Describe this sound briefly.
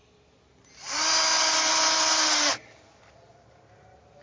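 Cordless drill-driver driving a screw into the wooden frame.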